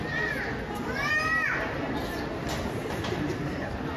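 A high-pitched voice calls out twice over a steady background of crowd chatter in the hall. The first call is short; the second, about a second in, is longer and louder and rises and then falls in pitch.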